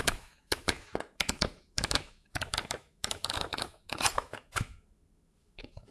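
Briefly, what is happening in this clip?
Pages of a lined paper writing notebook flipped through quickly by hand: rapid runs of crisp paper flicks and flutters, coming in bursts with short pauses between them.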